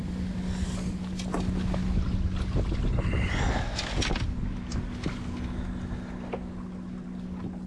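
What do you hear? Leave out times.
Steady low hum from the bass boat, with wind rumble on the microphone and scattered small clicks and rustles as a bass is unhooked in a landing net.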